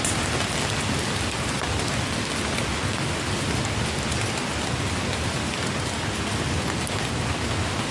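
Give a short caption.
Steady rain falling on woodland leaves, with a few sharp crackles from a wood fire burning in a small folding box stove.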